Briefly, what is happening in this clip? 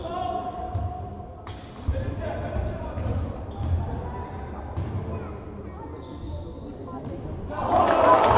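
Basketball bouncing on a wooden gym floor in a large hall, with players and spectators shouting.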